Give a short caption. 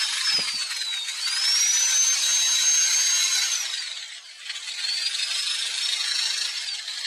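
Electric drill spinning a sanding pad against an oiled wooden hook, buffing off excess linseed oil.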